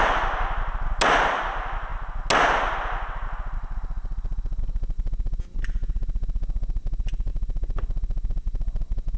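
Three Glock 17 9 mm pistol shots, about a second and a quarter apart, each followed by a long echo that dies away in the hall. A few faint clicks follow later.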